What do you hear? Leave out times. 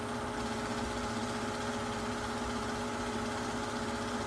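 Super 8 film projector running: a steady motor and fan hum with a whirring hiss that does not change.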